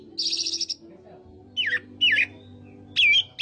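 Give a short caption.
Oriental magpie-robin singing.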